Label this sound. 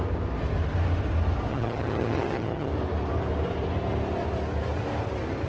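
race car engines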